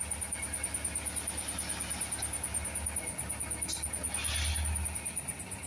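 Diesel engine of a small wheel loader running with a steady low pulse as its raised bucket is worked over a dump truck bed. A click about three and a half seconds in is followed by a short rush of noise.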